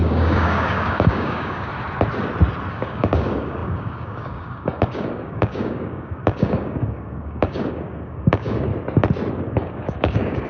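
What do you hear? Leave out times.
Aerial firework shells bursting one after another in a fireworks display.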